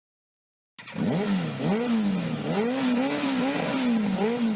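Motorcycle engine revving in a run of quick throttle blips, its pitch climbing and dropping over and over, then winding down near the end. It starts suddenly about half a second in, after dead silence.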